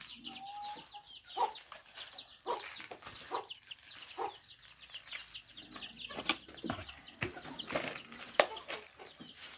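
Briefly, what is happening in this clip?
Chickens clucking.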